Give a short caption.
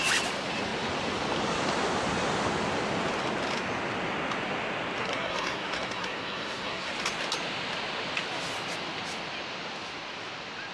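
Waves washing onto a beach.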